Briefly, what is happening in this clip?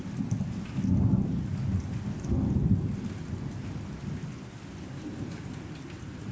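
Thunderstorm: steady rain falling, with rolls of thunder.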